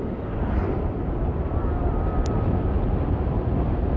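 Motorcycle under way: steady engine drone and rushing wind noise. A faint high whine comes in about two seconds in, and there is a single short click about halfway.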